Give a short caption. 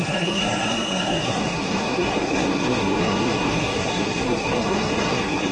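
Subway train running at the platform: a steady rumble of wheels on track.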